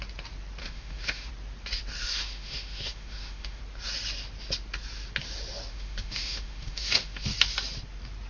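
A sheet of printing paper being folded by hand: soft rustling and sliding with scattered crisp ticks as fingers smooth and press the fold flat, a little louder about seven seconds in.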